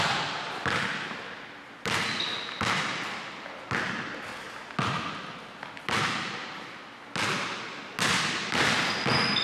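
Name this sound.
basketball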